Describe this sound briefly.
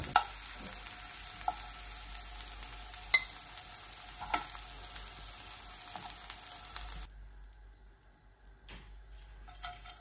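Food sizzling in a hot frying pan, a steady hiss with a few sharp clinks of a utensil against the pan.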